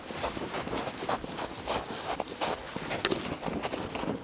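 Boots crunching and scuffing in snow, with the rustle of the paragliding harness and wing, during a launch run down a snowy slope; faint and irregular.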